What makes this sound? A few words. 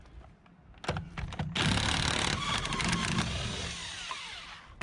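impact wrench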